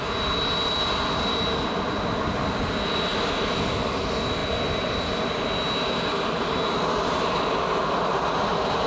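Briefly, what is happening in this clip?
Jet engines of a Boeing 737 running at low taxi thrust.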